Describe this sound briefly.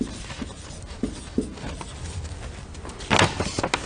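Marker writing on a whiteboard: faint scratchy pen strokes and small taps.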